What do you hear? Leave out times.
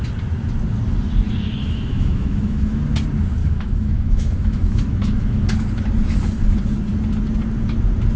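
Cabin noise inside a moving GAZ A64R45 minibus: a steady low engine and road rumble with a constant hum, and occasional light clicks.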